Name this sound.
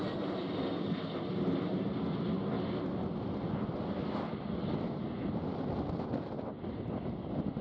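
jet airliner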